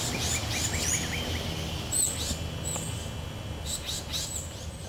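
Wild songbirds chirping and calling in backyard woods: a quick run of repeated notes in the first second, then scattered sharp, high downward-sweeping chirps, the loudest a little over two seconds in, over a low steady rumble.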